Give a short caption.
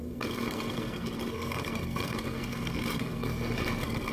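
Arc welding on mobility-scooter bumper pieces: a steady crackling sizzle over a low hum.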